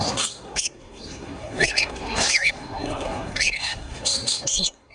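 Rainbow lorikeets calling: a quick run of short, shrill, warbling screeches and chatter.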